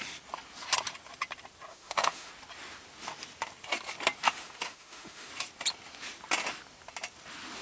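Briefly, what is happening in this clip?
Metal clinking and rattling as a tripod of metal rods joined by a ring is spread open and an iron fire pan is fitted onto it. The clinks are irregular and scattered throughout.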